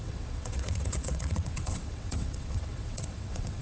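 Computer keyboard typing: a run of quick keystrokes, with a few sharper key strikes about two seconds in and near the end.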